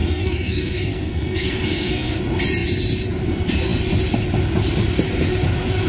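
Loaded steel coal hopper cars rolling past on the rails: a steady, loud rumble of wheels on track, with high-pitched wheel squeal coming and going in stretches of about a second.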